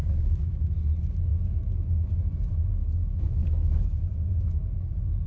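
Steady low road and engine rumble inside the cabin of a moving Toyota Sienna minivan.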